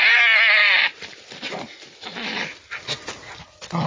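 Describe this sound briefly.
Dogs attacking another animal.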